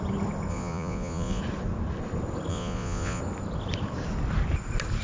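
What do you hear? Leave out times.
Steady high-pitched drone of insects.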